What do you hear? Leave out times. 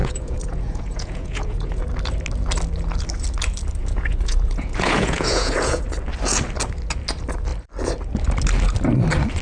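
Close-up wet chewing and lip smacking with many short sharp mouth clicks, as a man eats a chicken leg in curry and rice with his hands, over a low steady hum.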